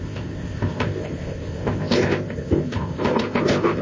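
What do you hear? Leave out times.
Komatsu PC220 tracked excavator working: its six-cylinder diesel engine runs steadily with the pitch rising and falling as the hydraulics take load, over a clatter of clanks and knocks from the steel tracks and stones.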